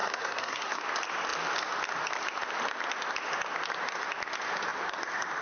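Audience applauding, many hands clapping together, easing off near the end.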